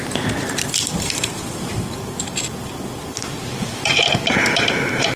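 Small metal mount parts of a Minn Kota Terrova trolling motor being handled and fitted together: scattered light clicks and taps, with a quick run of metallic clinks about four seconds in.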